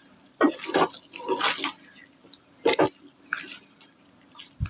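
Several faint, short scrapes and squelches of a plastic spatula stirring thick chicken karahi gravy in a non-stick wok.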